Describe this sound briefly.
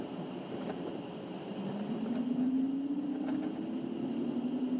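Passenger train running on the track, heard from inside the coach.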